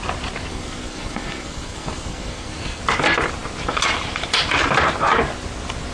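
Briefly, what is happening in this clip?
A paper model being handled and worked by hand.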